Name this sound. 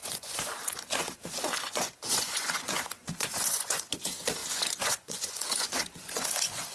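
slime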